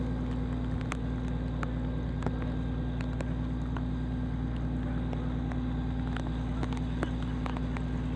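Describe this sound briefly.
A steady engine drone with a constant low hum, with scattered sharp cracks over it.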